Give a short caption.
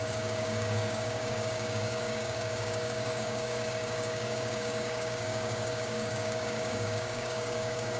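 Milling machine running steadily with an end mill cutting into a tubular metal shotgun muzzle brake: a constant hum with a steady whine that does not change.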